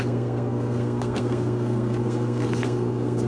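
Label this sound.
machine hum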